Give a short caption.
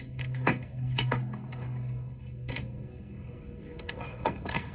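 Irregular sharp metal clicks and taps of a wrench on an oil burner's nozzle and electrode assembly as the nozzle is tightened, with a low steady hum underneath.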